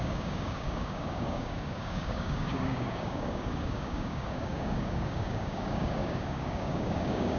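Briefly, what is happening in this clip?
Ocean swell surging and washing against a rock ledge, a steady churning of surf, with wind buffeting the microphone.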